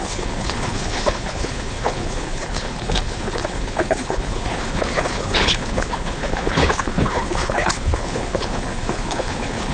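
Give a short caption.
Eleven-day-old Goldendoodle puppies nursing: faint wet sucking and smacking with scattered small squeaks, irregular throughout.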